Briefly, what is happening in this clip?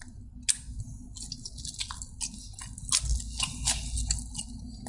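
A person chewing and biting food close to the microphone: crisp, crackly mouth sounds that come in clusters, with quieter spells in between.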